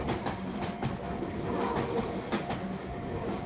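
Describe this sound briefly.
Sotetsu New 7000 series electric train passing over a level crossing.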